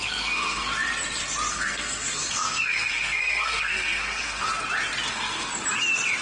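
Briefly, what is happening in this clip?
Birdsong, many short rising and falling chirps and trills overlapping, slowly fading out.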